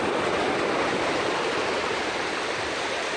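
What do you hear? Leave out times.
Small sea waves breaking and washing up a flat sandy beach.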